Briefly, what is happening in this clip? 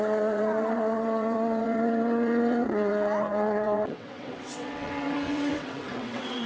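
Citroën Saxo race car's engine revving hard uphill. Its pitch climbs and drops back sharply again and again as it changes gear and brakes for the bends.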